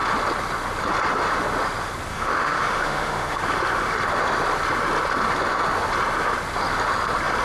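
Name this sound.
waves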